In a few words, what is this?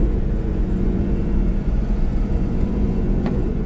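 jeep engine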